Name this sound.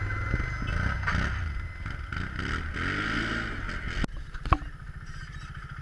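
quad bike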